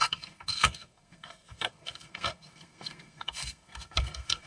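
Irregular small clicks and scraping of a screwdriver driving screws and parts being handled while a power supply unit is screwed back together after its fan replacement.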